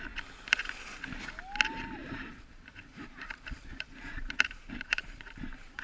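Plastic sled being pulled over snow: irregular crunching and scraping clicks as it slides. A brief rising-then-falling squeak sounds about two seconds in.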